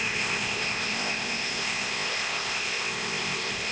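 Electric countertop blender running steadily with an even motor whine, blending milk, Oreo cookies, sugar and ice cream into a milkshake.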